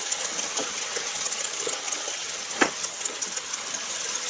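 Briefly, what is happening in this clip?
N-scale KATO E26 series Cassiopeia model train rolling along sectional track, its many small metal wheels making a fine rattling hiss of rapid clicks.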